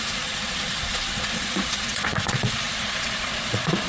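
Parboiled potato cubes sizzling in oil in a nonstick frying pan. About two seconds in, a quick run of about six knocks and scrapes from a spatula as the potatoes are pushed to one side of the pan, and a couple more near the end.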